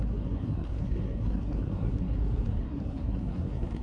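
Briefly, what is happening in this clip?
Steady rain heard mostly as a deep, even rumble.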